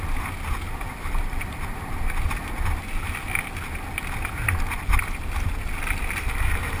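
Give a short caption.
Mountain bike riding fast down a dirt singletrack, heard from a camera mounted on the rider: a steady rumble of wind and tyre and trail noise.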